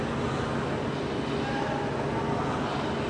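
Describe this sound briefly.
Steady background noise with a low hum underneath.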